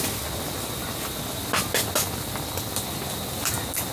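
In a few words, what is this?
egg cracking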